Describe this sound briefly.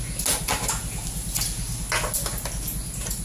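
Plastic chess pieces clicking as they are picked up and set down on a chess board, several light, sharp taps.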